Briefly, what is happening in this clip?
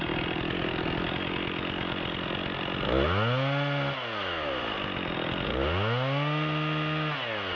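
Stihl 460 Magnum two-stroke chainsaw running hard while cutting through a tree trunk, its engine pitch rising and falling several times as the throttle is worked.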